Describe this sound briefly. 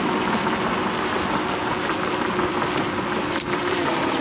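Wind and road noise while riding an Inmotion RS electric scooter, with a steady hub-motor whine.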